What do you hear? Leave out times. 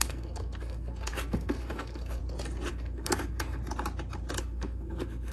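Small clicks, scratches and rustles of hands working plastic and metal parts: a fuel selector valve's retaining nut being threaded on and hand-tightened through a generator's plastic side panel. A steady low hum runs underneath.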